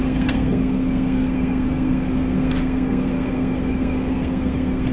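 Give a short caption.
A steady motor hum.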